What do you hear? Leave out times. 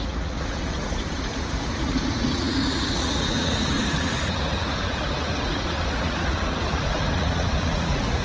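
Model train running on a garden railway, a steady rolling rumble and hiss of its wheels on the rails and its motor hum.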